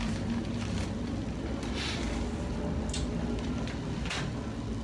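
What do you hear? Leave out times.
Water boiling in a glass saucepan on a gas burner, a steady bubbling, with scattered light clicks and rustles from a plastic bag of dried herbs being handled.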